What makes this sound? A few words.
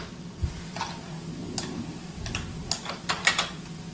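computer keyboard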